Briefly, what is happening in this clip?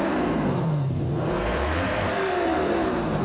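Kawasaki Ninja 250 FI parallel-twin engine through an aftermarket slip-on racing exhaust, idling steadily.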